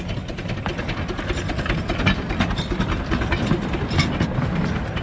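Miniature steam railway train, the locomotive Sherpa with its carriages, passing close by. Its wheels click rapidly over the rail joints over a steady low rumble, loudest in the middle as the carriages go past.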